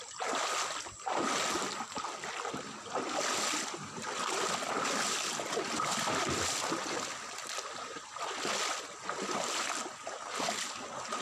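Splashing and sloshing of a person wading through a shallow creek while towing a small boat, with irregular splashes every second or two.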